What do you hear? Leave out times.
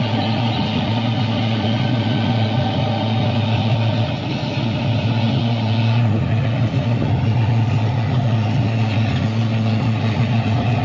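New Holland Clayson 1545 combine harvester's diesel engine with turbo exhaust, running steadily under load with its cutting and threshing machinery working.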